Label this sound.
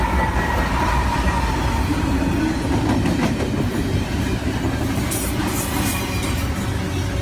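train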